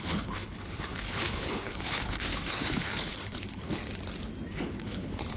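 Plastic wrapping on a tray of doughnuts crinkling and crackling as the tray is handled.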